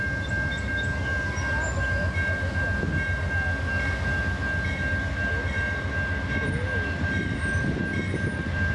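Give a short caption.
Amtrak P42DC diesel locomotive approaching.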